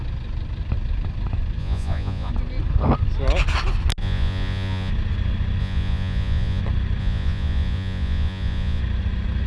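Vehicle engines idling with a steady low rumble, with people talking in the background. A sharp click comes about three and a half seconds in, and after it a steadier engine hum carries on.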